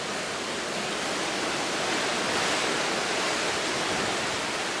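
Strong wind on the open deck of a ship at sea, blowing over the microphone together with the rush of the sea: a steady rushing noise that swells slightly midway.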